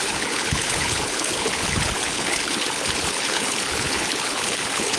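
Small mountain brook running over stones: a steady rush of water with small scattered splashes.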